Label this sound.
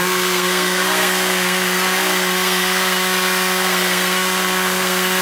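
chainsaw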